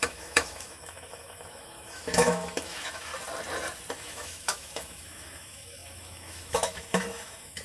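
Onion vadas deep-frying in hot oil in an aluminium kadai, sizzling steadily. Several sharp clicks of metal tongs and a slotted skimmer against the pan as the fried vadas are lifted out onto a steel plate, the loudest a short clatter about two seconds in.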